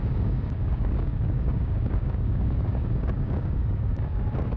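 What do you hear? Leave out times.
Heavy wind noise on the microphone from a BMW F 850 GS motorcycle at highway speed, around 150 km/h, masking most of the engine.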